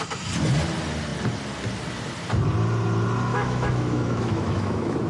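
A Mazda estate car's engine starting with a quick run of pulses, then running steadily as the car pulls away.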